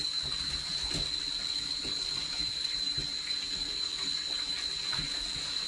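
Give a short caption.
Water running steadily from a tap into a bathtub.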